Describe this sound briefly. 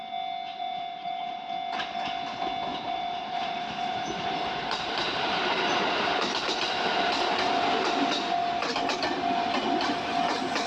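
Chichibu Railway trains passing at close range. First the Paleo Express's red 12-series coaches roll by, wheels clattering steadily over the rail joints. After a sudden cut, a 6000-series electric train runs in over a steady pulsing tone.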